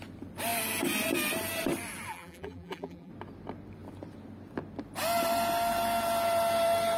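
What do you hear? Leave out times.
Cordless electric screwdriver backing out the screws that hold a speaker amplifier's board and panel.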